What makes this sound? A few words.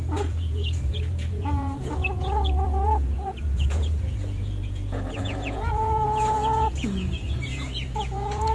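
chicken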